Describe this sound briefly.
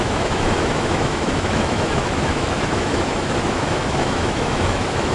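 Steady rush of fast-flowing stream water running over rapids.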